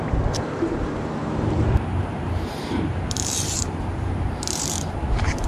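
Fly line swishing through the air as the fly rod is cast: three short hisses about a second apart, a little past the middle, over a faint steady background.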